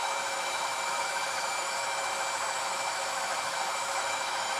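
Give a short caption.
Large drill press running steadily.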